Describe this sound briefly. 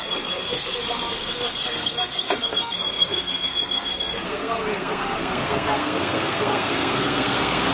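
Karosa B 961 articulated diesel bus.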